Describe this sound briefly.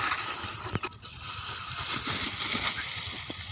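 A plastic lay-flat irrigation pipe rustling and scraping over sand as it is unrolled, with many short irregular crackles, over a steady low hum.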